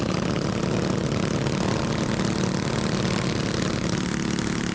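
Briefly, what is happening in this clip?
Minibike engine running continuously.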